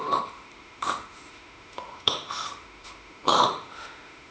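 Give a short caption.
Squeaking, burp-like throat noises as a rubber toilet plunger cup sealed over the nose and mouth is pumped, its vacuum forcing air through the throat. About a dozen short bursts at uneven intervals.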